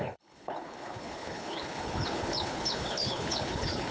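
A songbird singing a run of about eight short, high notes, roughly three a second, over faint quiet countryside. Near the start the sound drops out altogether for a moment and a single click follows.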